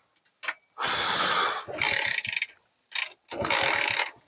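Honda motorcycle being kick-started twice: each time a click of the kick lever, then about a second of the engine turning over without catching. The bike will not start.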